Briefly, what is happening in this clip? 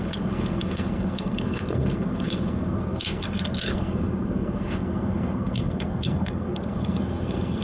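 Light clicks and taps from a Tomica die-cast Nissan Skyline 2000 GT-R (KPGC110) model being handled: its small opening door worked open and shut, and fingers and nails on the metal body.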